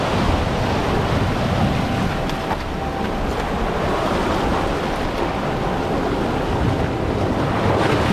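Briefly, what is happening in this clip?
Ocean surf washing and breaking over a rocky shore ledge, a steady rushing noise, with wind buffeting the microphone.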